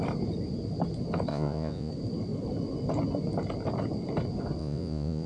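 Scattered light clicks and knocks of a small speckled trout and fishing gear being handled in a fishing kayak, with a quick run of clicks near the end. Underneath is a low steady rumble and a constant thin high-pitched tone.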